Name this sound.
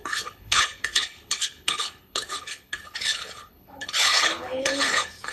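spatula in pan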